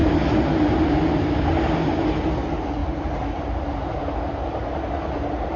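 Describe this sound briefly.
Yokosuka Line electric commuter train running past below on the tracks.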